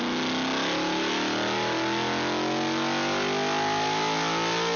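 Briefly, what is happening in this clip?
V8 engine with open individual throttle bodies (bare velocity stacks) being revved in the bay. It idles.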